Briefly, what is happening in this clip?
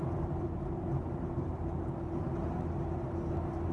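Boeing 737-800's CFM56-7B turbofan engines and rushing air heard from inside the cabin in flight: a steady drone with a deep hum and a constant mid-pitched tone above it.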